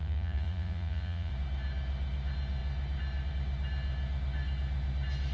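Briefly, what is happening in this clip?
EMD SD70ACe diesel-electric locomotive's 16-cylinder two-stroke diesel engine working as it pulls a freight train away from a stop, a loud low throb that grows louder as the locomotive draws near.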